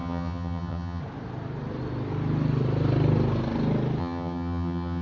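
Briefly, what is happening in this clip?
Motor vehicles passing by one after another: three swells of engine and road noise that rise and fade.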